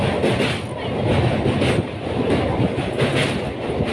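EMU local train running over a steel girder river bridge, heard from inside the coach: a steady running noise of wheels on rails with faint, irregular clicks.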